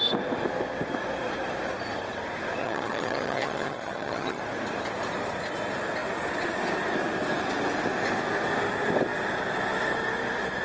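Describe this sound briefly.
Auto-rickshaw engine running amid street traffic.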